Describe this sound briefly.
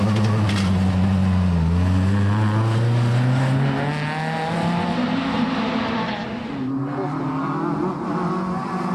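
Rally car engines on a gravel stage, revving hard and dropping back repeatedly as the cars brake, change gear and accelerate through the corners.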